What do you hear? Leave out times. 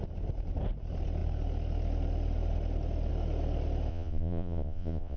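Ford AA doodlebug's Model A four-cylinder engine running under way, a steady low rumble, with gusty wind buffeting the microphone.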